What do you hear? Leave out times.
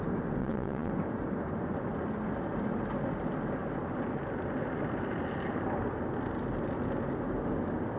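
Automatic car wash running over the car, heard from inside the cabin: a loud, steady rush of spraying water and wash equipment on the body and glass.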